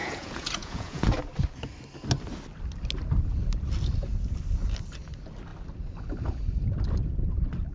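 Wind buffeting the microphone as a steady low rumble, with one sharp knock about a second in and a few lighter clicks.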